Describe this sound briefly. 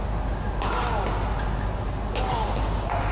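Badminton rally.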